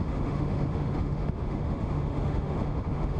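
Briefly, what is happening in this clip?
Nissan Skyline R32 GT-R cruising at a steady road speed, heard through a camera mounted on the outside of the car.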